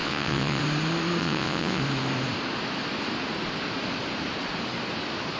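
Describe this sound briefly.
A shallow river rushing over a rocky bed: a steady rush of water.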